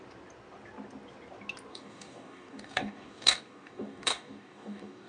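Small plastic clicks and ticks from handling a handheld bidet sprayer head and hose while a rubber washer is fitted, with two sharp, louder clicks a little past the middle.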